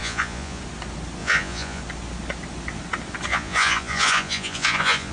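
Small scissors snipping through product packaging: a single sharp snip about one and a half seconds in, then a quick run of snips near the end.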